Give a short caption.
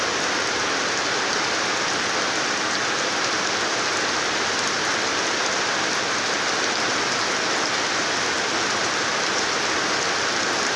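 Heavy rain falling steadily, an even hiss of drops on the ground.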